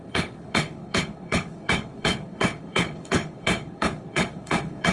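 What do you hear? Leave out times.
Hand hammer striking a red-hot mild steel bar on an anvil.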